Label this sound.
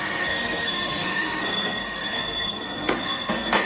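bell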